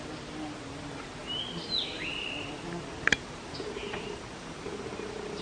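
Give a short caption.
Songbird calling outdoors.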